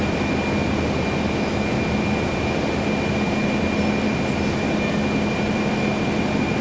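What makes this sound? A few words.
bus engine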